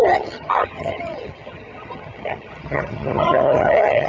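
Parson Russell terrier yapping at the start line, short high yelps bending down in pitch, with a sharp bark about a second in and a quick run of yelps near the end.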